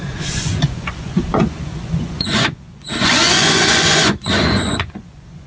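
Cordless drill driving a screw into a small scrap-wood brace: one steady motor whine lasting a little over a second, then a brief second pulse to seat the screw. A few light handling clicks come before it.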